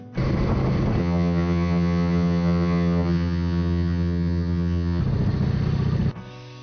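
Yamaha XVS 650 DragStar's V-twin engine running under way, with wind rush over the microphone. It cuts in about half a second in and stops sharply near the end.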